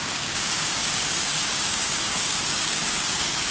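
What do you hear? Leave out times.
Heavy rain pouring down onto a street and pavement: a steady, dense hiss that stays even throughout.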